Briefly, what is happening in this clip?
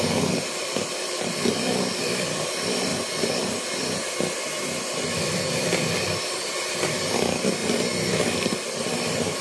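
Handheld electric mixer running steadily, its twin beaters whipping egg whites in a plastic bowl toward stiff peaks.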